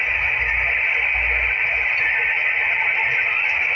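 Steady background hiss sitting in a fairly narrow upper-middle band, with a faint uneven low rumble underneath.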